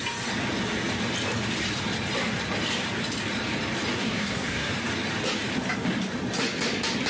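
Stainless steel sheet and cylinders rattling and scraping as they are handled and turned on a workshop floor, with a quick run of sharp metal taps near the end.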